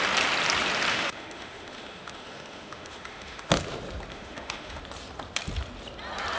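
Crowd noise from spectators, applause and cheering, cuts off abruptly about half a second in. Then comes a table tennis rally: a few sharp clicks of the ball on paddles and table, the loudest just before the middle. Crowd applause swells again near the end as the point is won.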